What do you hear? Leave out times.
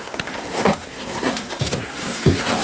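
A cardboard parcel being opened by hand: a blade scratching through packing tape, tape ripping, and cardboard flaps being pulled open, in a series of short scrapes and rips.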